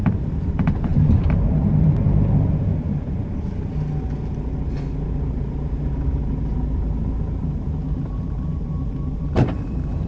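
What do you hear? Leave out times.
Scania L94UB city bus running, heard from inside the passenger cabin.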